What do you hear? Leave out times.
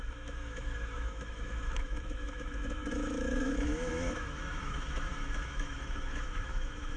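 Dirt bike engine running on a rough trail, the throttle opened and closed over and over.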